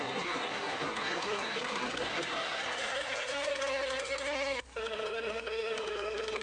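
A jeep engine running at high revs in a steady whine, its pitch sagging slowly and then holding. Two brief breaks cut into it.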